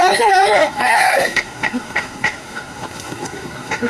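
A small boy's high, wavering laugh for about two seconds, then only faint short calls.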